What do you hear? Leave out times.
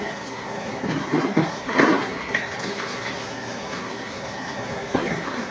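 Kitchen faucet running steadily into the sink while hands are washed under it, with a few light knocks of things being handled in the sink.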